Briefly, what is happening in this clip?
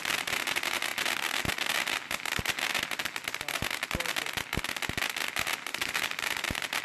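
World Class Fireworks 'Time to Shine' 200-gram fountain burning: a steady hiss of spraying sparks packed with irregular crackling.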